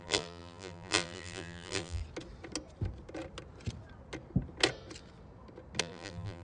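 Star-wheel adjuster of a Dexter 12-inch electric trailer drum brake being turned with a screwdriver through the backing-plate adjusting hole, clicking over one notch at a time: a dozen or so sharp clicks at uneven spacing. Each click draws the brake shoes closer to the drum as the brake is adjusted.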